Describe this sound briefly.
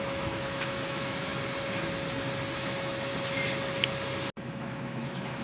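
A steady machine hum with a constant tone.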